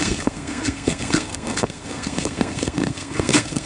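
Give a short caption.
Granular aquarium soil being poured by hand into an empty glass tank: pellets pattering and clicking irregularly on the glass and on the soil already laid, with a few sharper ticks among them.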